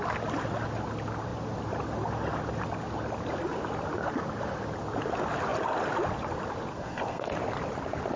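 Steady rush of water pouring through a dam spillway. A few sharp clicks and knocks come near the end.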